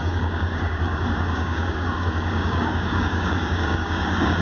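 AGE-30 diesel locomotive approaching from a distance, its engine a steady low drone.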